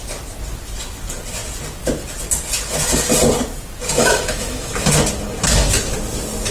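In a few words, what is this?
kitchen clatter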